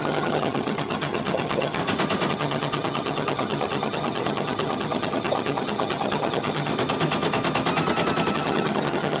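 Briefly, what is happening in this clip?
Brother PE800 single-needle embroidery machine stitching at speed.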